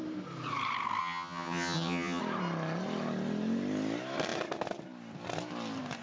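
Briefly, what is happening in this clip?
Audi quattro rally cars' turbocharged five-cylinder engines revving hard, the pitch climbing and dropping sharply again and again through gear changes, with tyre and gravel noise under them.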